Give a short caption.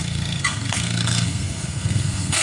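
Short rasping strokes of a long-pole harvesting sickle cutting at an oil palm frond high in the crown, three louder ones at uneven intervals, over a steady low rumble.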